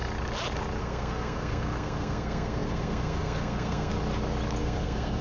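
Steady low hum with several held tones, like a distant engine or motor running, and one faint short crack a little under half a second in.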